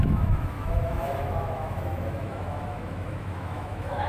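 Whiteboard marker squeaking faintly as it writes on the board, a thin wavering tone over low room noise.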